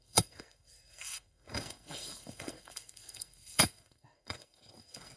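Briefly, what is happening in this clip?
A metal digging tool striking and scraping stones in rocky soil while a wild bellflower root is dug out.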